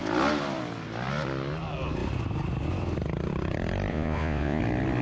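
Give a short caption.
Motocross dirt bike engine revving hard, rising and falling again and again as the rider works the throttle and gears, heard close from the bike itself.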